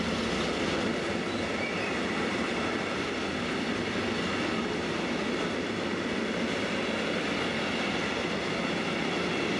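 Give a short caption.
Electric-hauled freight train of tank wagons rolling past, a steady rumble and clatter of steel wheels on the rails.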